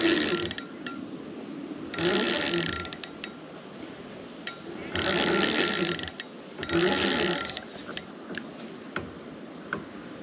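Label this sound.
fishing reel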